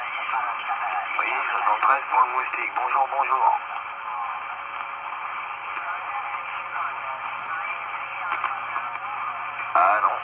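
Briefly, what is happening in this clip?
Marko CB-747 CB radio's speaker hissing with band-limited static, with a steady whistle under it and faint, unclear voices of other stations coming and going.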